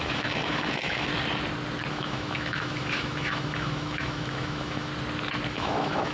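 Shih Tzu crunching and chewing a dog biscuit: faint, sharp crunches at an uneven pace, the loudest about a second in.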